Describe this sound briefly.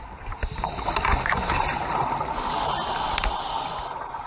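Scuba diver breathing through a regulator underwater.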